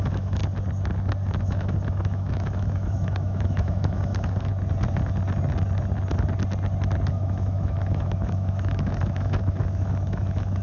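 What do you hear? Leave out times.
Parasail tow boat's engine running under way with a steady low drone, with wind noise on the microphone.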